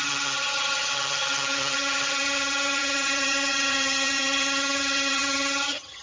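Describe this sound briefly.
DeWalt cordless drill running under load, its bit boring into a masonry wall with a steady motor whine.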